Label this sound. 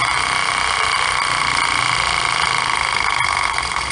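steam engine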